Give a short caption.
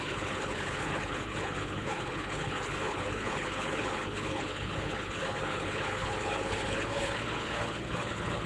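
Compact loader tractor's engine running steadily as the tractor drives along, heard close up from the driver's seat, with a constant hum and a few steady tones.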